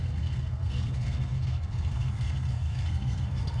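Chevrolet Chevelle's 350 V8 idling steadily through its dual exhaust with Flowmaster-style mufflers, a low, even rumble.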